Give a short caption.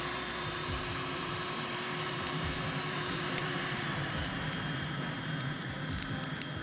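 Looftlighter X electric charcoal starter blowing superheated air into lump charcoal: a steady rushing blower noise with a high motor whine, and the charcoal crackling and popping with many small snaps as it catches.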